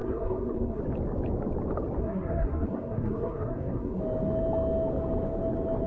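A low, rough ambient drone with no speech, joined about four seconds in by a single steady held tone.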